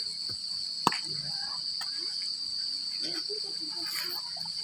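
Steady, high-pitched chorus of insects, unbroken throughout, with a single sharp click about a second in.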